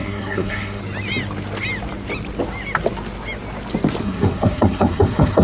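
Small birds chirping in short arched calls, then a quick run of about eight sharp knocks on a door.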